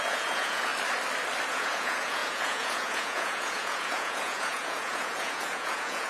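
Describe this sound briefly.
Audience applauding in a large hall after a line in a speech.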